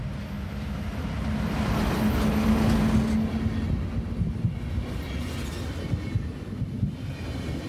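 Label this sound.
train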